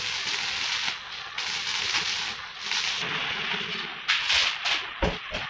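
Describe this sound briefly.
Stick (arc) welding: the electrode crackles and sizzles in short runs as flat steel strips are tack-welded to a steel-tube chair frame.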